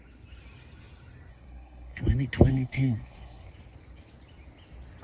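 Steady high-pitched chorus of insects in the forest, with a man's voice saying a few words about two seconds in, and a faint click near the end.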